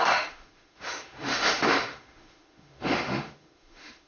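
Plates and a cast-iron skillet knocking and clattering on a wooden table as dishes are set out: several short clatters, the loudest about two seconds in.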